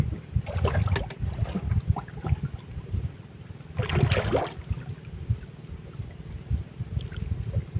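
Small outrigger canoe being paddled: paddle strokes and water splashing and sloshing against the hull, irregular throughout, with one louder splash about halfway through.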